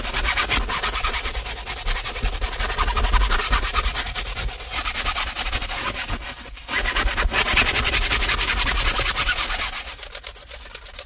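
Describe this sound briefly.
A pump sprayer mists cleaner onto a cloth seat.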